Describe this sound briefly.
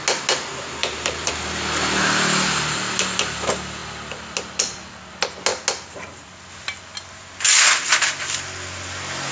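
Sharp metal clicks and clinks of a hand wrench working the bolts as the gear-position switch is refitted on a Honda motorcycle engine, coming irregularly in runs.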